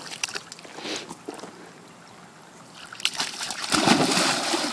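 A dog wading into shallow lake water, splashing; the splashing starts about three seconds in and is loudest near the end.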